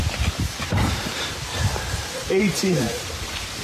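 A person doing burpees on a grass lawn: low thuds of the body going down and up, with one sharp thump about a second in.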